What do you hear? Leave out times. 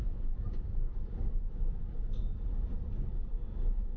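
A double-decker bus driving, heard from on board: a steady low rumble of engine and road noise.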